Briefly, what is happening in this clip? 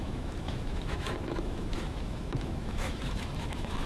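Thin cord being wrapped and pulled around three small wooden poles for a tripod lashing: faint rubbing and scraping of cord on wood and hands, with a few short sharp clicks.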